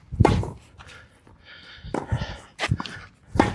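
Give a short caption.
Tennis ball struck back and forth in a rally by a racket freshly strung with Kirschbaum Flash 1.25 mm string: sharp pops of ball on strings.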